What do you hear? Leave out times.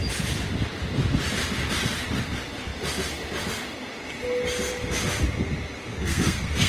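Container freight train wagons rolling past at speed, a continuous rumble of steel wheels on rail with repeated clacking as the wheels cross the rail joints.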